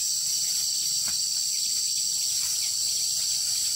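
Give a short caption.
Insects singing a steady, high-pitched chirring chorus, with a faint scatter of small ticks beneath.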